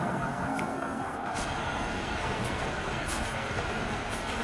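Container flatcars of a freight train rolling past close by: steady noise of steel wheels on the rails, with a few faint clicks.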